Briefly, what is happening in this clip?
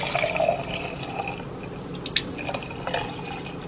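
Thick homemade juice pouring and dripping from a glass into a sink, in irregular splashes and drips.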